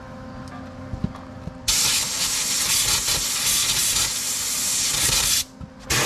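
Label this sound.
welder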